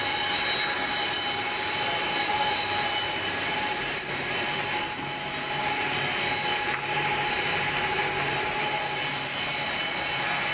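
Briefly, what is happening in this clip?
Woodmaster WM-412 mini four-sided planer-moulder.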